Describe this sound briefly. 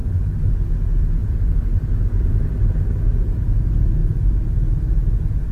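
Low, steady rumble of a car driving slowly in traffic, picked up inside the cabin by a dashcam microphone.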